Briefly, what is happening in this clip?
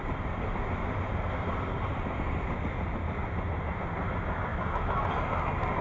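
A freight train's open-top cars rolling past close by: a loud, steady rumble of steel wheels on the rails.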